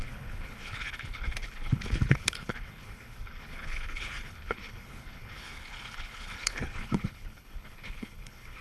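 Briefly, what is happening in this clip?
Mountain bike riding fast down a dirt forest trail.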